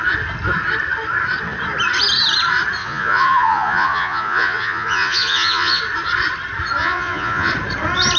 Sound effects > Animals
Aviary - Various; includes Large Guineafowl Group and White-faced Whistling Ducks
Recorded with an LG Stylus 2022. At Hope Ranch Zoo is an aviary home to among other birds, various ducks, including these white-faced whistling ducks.